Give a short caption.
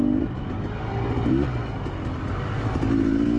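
Dirt bike engine being ridden on a trail, revving up and down over and over with quick throttle changes.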